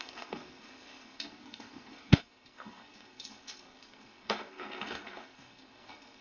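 A cocker spaniel puppy playing on carpet: small scuffling, pattering and chewing noises, with one sharp loud click about two and a half seconds in and a brief louder scuffle near five seconds.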